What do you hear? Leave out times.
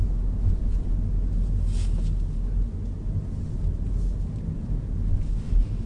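Car driving slowly, a steady low rumble of engine and tyre noise heard inside the cabin.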